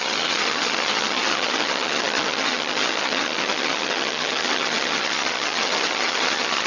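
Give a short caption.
Steady, even rushing of running water.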